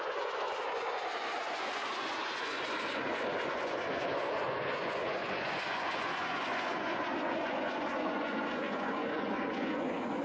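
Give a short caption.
F-16 Fighting Falcon jet engine roaring loudly through a low flyby, with a sweeping, phasing swirl to the sound as the jet passes.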